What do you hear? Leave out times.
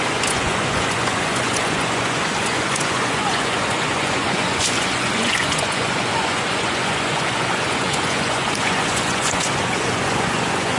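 Shallow floodwater running over a road, a steady rushing of water, with scattered short splashes as hands slap into the water to grab catfish.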